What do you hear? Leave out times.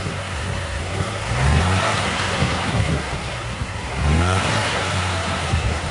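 Mazda CX-7's turbocharged four-cylinder engine idling with the bonnet open.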